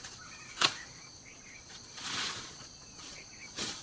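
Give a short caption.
Machete strikes cutting through undergrowth.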